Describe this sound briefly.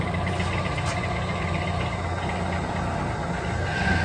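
Clausing No. 15 drill press heads with 3/4 horsepower single-phase motors running with a steady hum.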